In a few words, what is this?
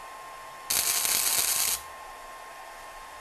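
welder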